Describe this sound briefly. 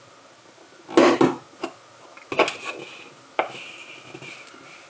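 LEGO plastic pieces being handled and pressed together: a run of sharp clicks and short rustles at irregular intervals.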